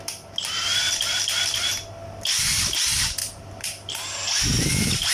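Makita brushless cordless impact driver running free in several short trigger pulls, its motor whine rising as it spins up each time.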